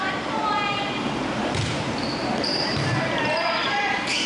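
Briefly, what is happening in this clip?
Volleyball rally in a gym: several sharp slaps of the ball being served, passed and hit, amid near-continuous raised voices of players and spectators calling and cheering.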